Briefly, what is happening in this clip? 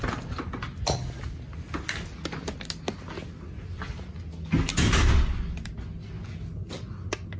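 Paper bakery bag rustling and crinkling in hand.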